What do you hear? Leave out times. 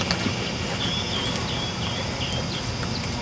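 A mare's hooves trotting on sand footing, giving soft, even hoofbeats.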